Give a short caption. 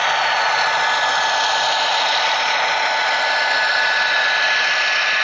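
HO scale model freight train rolling past, with a steady high-pitched mechanical whine and hiss of small motors, gears and wheels on the track.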